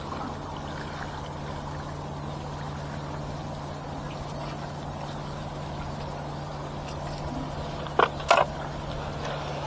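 Seawater washing against breakwater blocks over a steady low hum, with two sharp knocks, the loudest sounds, about eight seconds in.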